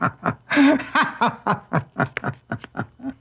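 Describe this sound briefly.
A person laughing.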